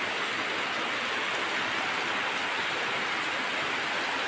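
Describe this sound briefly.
Heavy rain falling steadily, an even rushing hiss.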